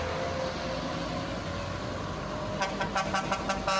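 Heavy trucks' diesel engines running under load on a climb, the engine note slowly rising, then a quick string of short truck air-horn toots about three seconds in and a long air-horn blast near the end.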